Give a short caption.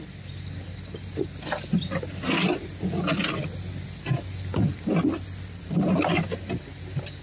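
Scattered rustles and knocks.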